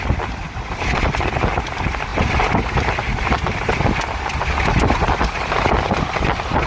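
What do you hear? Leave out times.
Strong, gusty wind buffeting the microphone at an open car window: a steady rush broken by irregular thumps from the gusts.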